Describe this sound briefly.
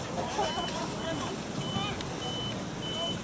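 Distant voices of soccer players and onlookers calling and chatting, over wind noise on the microphone.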